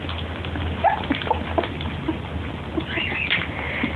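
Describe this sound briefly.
Pit bull–Lhasa Apso mix puppies making a few faint, short squeaks and whimpers that fall in pitch, with scattered small clicks in between.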